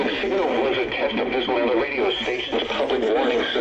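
A weather radio's speaker playing the NOAA Weather Radio broadcast voice, part of the spoken explanation that follows the weekly test of the alert tone and receivers.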